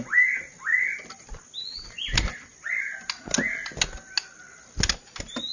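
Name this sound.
shama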